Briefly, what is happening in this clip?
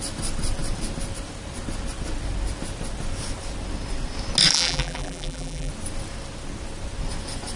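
Graphite pencil scratching on drawing paper in many short, light shading strokes.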